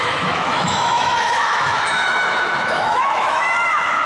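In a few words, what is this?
volleyball game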